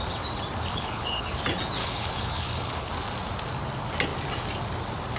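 Chicken drumsticks sizzling faintly over charcoal on a Weber kettle grill, with a few sharp clicks of metal tongs against the grill grate, the loudest about four seconds in.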